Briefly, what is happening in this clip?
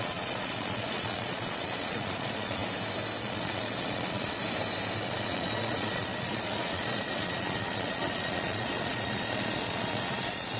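Turbocharger on a wood-burning barrel stove spinning up.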